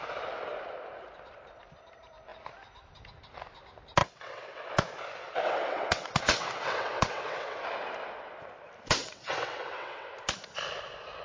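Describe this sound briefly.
About ten shotgun shots from a line of guns firing at driven gamebirds, some sharp and near, others softer and farther off.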